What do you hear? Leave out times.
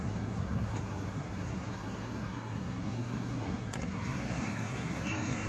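Passing road traffic: cars and a bus driving by, a steady hum of engines and tyres.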